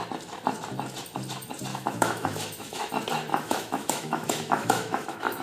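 Wet rice being ground on a sil-batta: the stone roller is rubbed and rocked back and forth over soaked rice and water on the stone slab, making quick, repeated scraping and knocking strokes.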